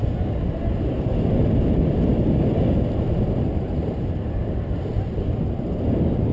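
Wind rushing over the microphone of a paraglider pilot's camera in flight: a steady low rumble.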